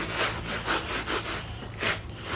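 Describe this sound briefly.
Kitty litter being ground under shoe soles on a concrete floor, rubbed back and forth into spilled motor oil.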